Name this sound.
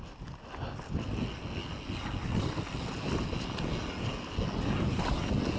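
wind noise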